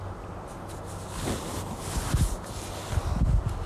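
A steam iron being pushed and pressed over a boned corset bodice on a wooden table: fabric rustling from about one and a half seconds in, then two dull thumps about a second apart as the iron and hand press down.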